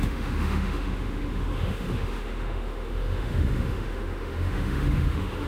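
Jeep Wrangler JKU engine running low and steady as the Jeep crawls slowly over boulders, with two brief louder thumps about three and a half and four and a half seconds in.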